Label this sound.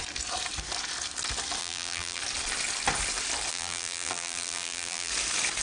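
frying food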